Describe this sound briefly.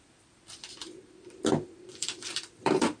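Small acrylic diamond-painting ornament pieces clicking against each other and being set down on a tabletop. A few scattered light clicks.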